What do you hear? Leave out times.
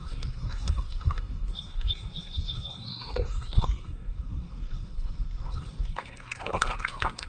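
Small lake waves lapping and splashing irregularly against shoreline rocks.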